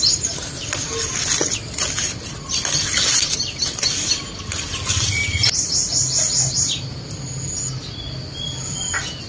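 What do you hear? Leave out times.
Small birds chirping, with several fast, high trills and runs of chirps. Sharp snaps and rustling of leafy greens being picked by hand are heard throughout.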